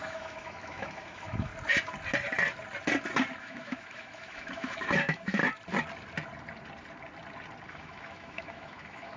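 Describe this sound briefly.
Liquid trickling and splashing in an electric all-in-one brewing kettle as the sparge begins.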